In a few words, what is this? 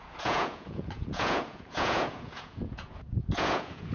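machine gun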